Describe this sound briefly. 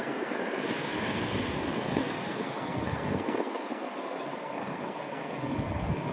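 Road traffic.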